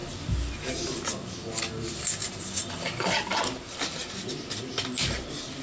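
A quiet room with a handful of faint, short clicks and knocks, scattered a second or so apart. The loudest comes about halfway through.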